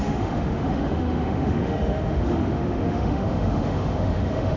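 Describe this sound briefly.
Steady station noise of a commuter crowd walking through a large concourse, with a train running through the station and faint thin squeals from its wheels coming and going.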